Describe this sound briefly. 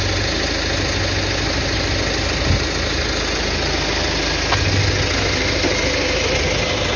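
Steady low rumble of car engines idling in the queue at the closed crossing barriers, with a few faint knocks along the way.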